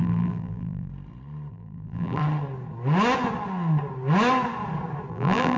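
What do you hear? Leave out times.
Ferrari F430's V8 engine starting with a sharp flare of revs and settling to idle.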